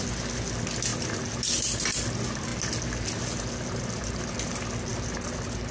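Kitchen tongs lifting wet cooked spaghetti into a baking pan: a few soft clicks and wet slaps, clustered about one and a half seconds in and again near the end, over a steady low hum.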